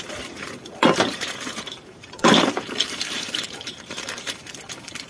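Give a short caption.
Crinkly scraping and rustling of a plastic end cap being cut and worked.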